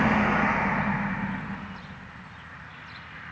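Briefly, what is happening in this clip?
Road vehicles passing by.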